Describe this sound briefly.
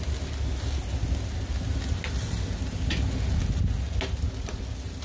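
Meat sizzling on a parrilla grill over wood embers, with a few sharp crackles and pops scattered through, over a low rumble of wind on the microphone.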